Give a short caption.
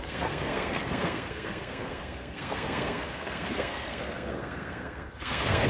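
Small waves lapping and washing at the water's edge, with wind buffeting the microphone.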